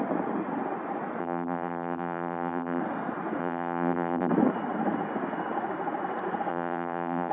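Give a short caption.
McDonnell Douglas CF-18 Hornet's twin General Electric F404 turbofans running at taxi idle as the jet rolls along the taxiway: a steady rush of engine noise with a faint thin whine over it.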